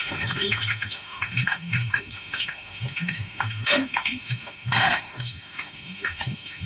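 Chicken pieces frying in hot oil in a small iron kadai, a continuous light crackle of popping oil. Two sharp clicks of a metal spoon knocking the pan come about four and five seconds in.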